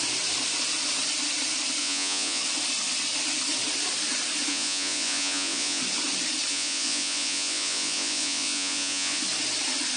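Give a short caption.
Bathroom tap running steadily into a sink, an even unbroken rush of water.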